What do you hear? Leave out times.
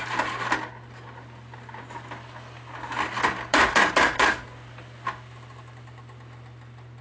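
Spatula stirring and scraping sautéing mushrooms in a stainless steel pot.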